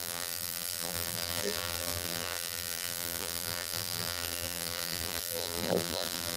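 Vegetables frying faintly in a metal wok, with a few scrapes and knocks of a spatula stirring them; the sharpest knock comes about six seconds in.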